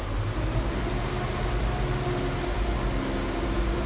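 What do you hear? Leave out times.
Class 170 Turbostar diesel multiple unit's underfloor diesel engines idling with a steady low rumble.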